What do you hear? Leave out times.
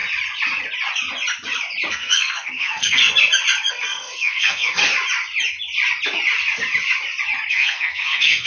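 A flock of young broiler chickens peeping continuously in a dense, high chorus, with occasional wing flapping and knocks as birds are caught and handled.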